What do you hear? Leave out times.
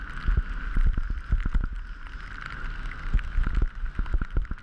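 Skiing heard from a wide-angle action camera: wind buffeting the microphone and skis sliding over snow in a steady rushing noise, with frequent small knocks and thumps as the skis ride over bumps.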